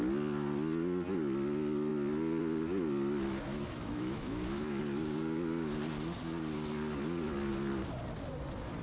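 Dirt bike engine running under throttle while riding across sand, its pitch rising and falling with the throttle, with a couple of quick revs early on. It eases off about eight seconds in.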